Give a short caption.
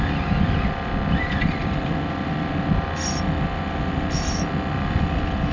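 A boat engine running steadily in a low drone, with wind on the microphone.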